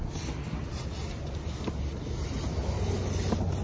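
Cotton military uniform shirt rustling as it is handled and folded, over a steady low rumble, with one faint tick about two seconds in.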